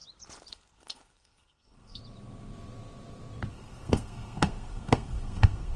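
Footsteps on a paved path at a steady walk, with birds chirping, fading out about a second in. After a moment of near silence, footsteps sound on a hard indoor floor about twice a second over a low steady room hum, growing louder.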